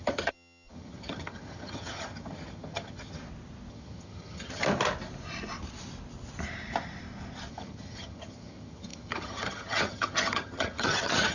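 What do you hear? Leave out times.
Clicks, taps and scrapes of a PS4 console's parts being handled and fitted back together.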